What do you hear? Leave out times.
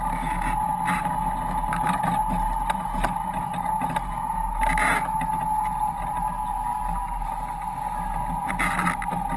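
Foiling sailboat at speed: a steady high hum from the hydrofoils over rushing water and wind, with several short splashes of spray.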